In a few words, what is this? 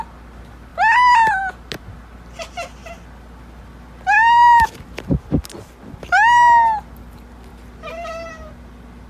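cat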